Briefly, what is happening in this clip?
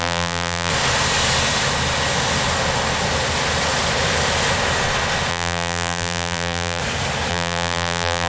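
Claas Lexion 770 TT combine harvester running under load while cutting and threshing rapeseed: a steady engine and machinery drone with a thin high whine that drifts slightly lower.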